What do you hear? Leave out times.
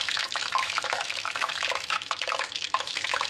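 Battered shrimp deep-frying in hot oil in a wok: a steady sizzle full of fine crackles.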